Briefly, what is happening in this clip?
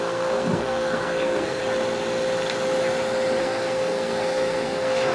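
A steady hum from a running appliance or fan, holding one even tone.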